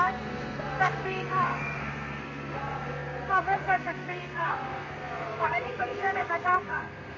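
Passersby talking as they walk by, with short bits of voices coming and going, over a steady low vehicle engine drone that fades out about four seconds in.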